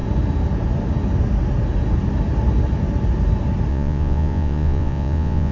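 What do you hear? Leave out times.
Jet airliner heard from inside the cabin while taxiing onto the runway: the engines run steadily at low power over a deep rumble, with faint whines that shift slowly in pitch.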